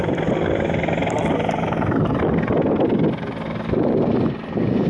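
Bell 412 twin-turbine helicopter hovering, its rotor and engines running steadily, with two brief dips in loudness in the second half.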